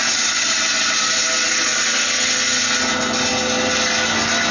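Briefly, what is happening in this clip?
Echidna D4HS-W excavator-mounted hydraulic diamond saw, with a 1.4 m water-cooled blade, cutting through the steel reinforcement of a pre-stressed concrete panel. It makes a steady, even grinding with a constant hum underneath.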